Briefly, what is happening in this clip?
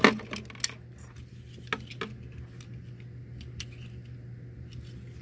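Plastic parts of a Transformers action figure clicking and rattling as it is handled and posed.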